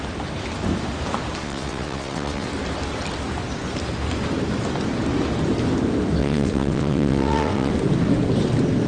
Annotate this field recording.
Eine organische Mischung von verschiedensten Geräuschen, die sich gegenseitig ergänzen. Motorboot, Militärflieger, Schiffshorn, Wasserwellen. Und durch alles fährt ungestört der Raddampfer seine Strecken ab. Juni 2001